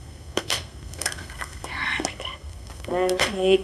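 A few sharp plastic clicks and light rustling as a small plastic Easter egg is handled and opened, two of the clicks close together a little over half a second in. A voice starts about three seconds in.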